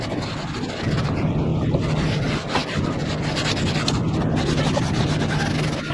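Microfiber towel rubbing back and forth over a hard plastic engine cover, a continuous scrubbing rasp as the trim conditioner is wiped on, over a low steady hum.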